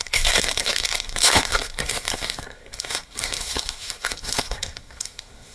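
Foil wrapper of a 2020 Panini Prizm football card pack crinkling and tearing as it is opened, loudest about one and a half seconds in, then lighter rustling as the cards are slid out.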